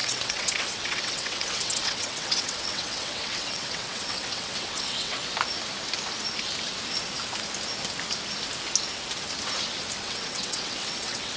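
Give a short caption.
Light rain falling on a stone wall and leaves: a faint, steady hiss with many scattered drip ticks.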